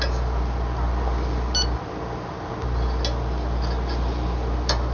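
Low steady hum that drops out for a moment about two seconds in, with light clicks of a ceramic cup being set on a coffee scale and one short beep.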